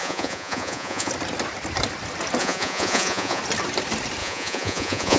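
Steady rain: an even hiss of rainfall with a rapid, irregular patter of drops striking a nearby surface.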